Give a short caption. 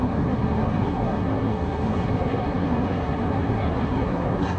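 Steady engine drone with a strong low hum over general airport noise.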